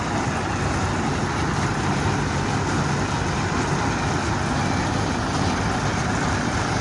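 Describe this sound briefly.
Three-cylinder Mahindra diesel engine of a self-propelled lift mixer machine running steadily.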